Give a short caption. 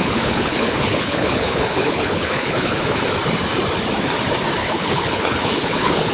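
Monsoon-swollen river in flood, brown floodwater rushing and churning in turbulent waves: a steady, unbroken rush of water.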